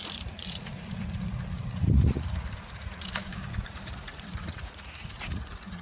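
Small woom children's pedal bike rolling on asphalt: a steady low rumble of the tyres with a few faint clicks, and one dull thump about two seconds in.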